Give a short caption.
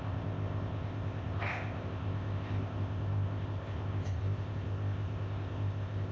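Heavy diesel engine running at a steady speed, a constant low drone.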